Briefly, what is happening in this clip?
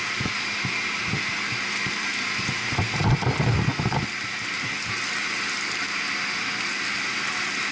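Condenser water draining out of a loosened pump strainer housing, pouring and splashing steadily onto the concrete floor.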